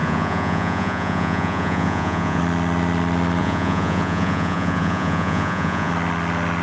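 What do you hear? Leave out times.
Nirvana Rodeo 125 ES two-stroke paramotor engine and propeller on a trike, run up to full throttle for the takeoff roll.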